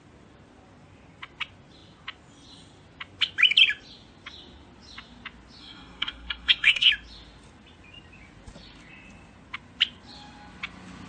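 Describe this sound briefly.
Caged bulbul singing.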